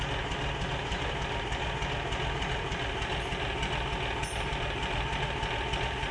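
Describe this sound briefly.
Rebuilt Mitsubishi Fuso 6D22 inline-six diesel engine running on a test stand after its overhaul.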